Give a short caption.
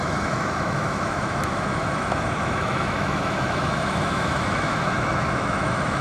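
Boeing 767-300ER jet on approach, heard from a distance as a steady rumble and hiss.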